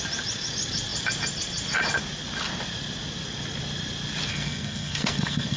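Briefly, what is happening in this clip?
Steady high chirring of insects.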